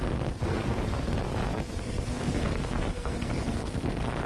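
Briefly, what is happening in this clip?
3DR Solo quadcopter's motors and propellers running steadily, heard through the onboard camera's microphone as a constant hum under heavy wind noise.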